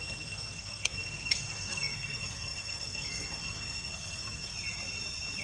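Steady high-pitched insect drone with a second, higher tone above it. A short falling chirp repeats about once a second, and two sharp clicks come a little over half a second in.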